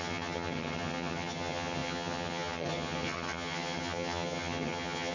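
Band sawmill machinery running steadily with a rattling clatter, a sharp knock about halfway through, and a brief ringing tone near the end.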